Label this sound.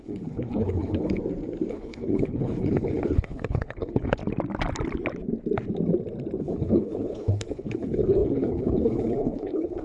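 underwater bubbles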